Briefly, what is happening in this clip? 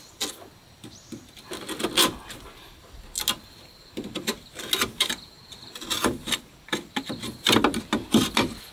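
Wood being hammered.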